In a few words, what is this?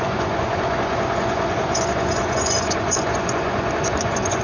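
machinery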